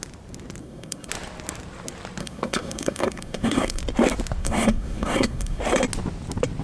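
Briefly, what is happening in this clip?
Light metallic clinks and knocks as an aluminium stovetop moka pot is filled and screwed together.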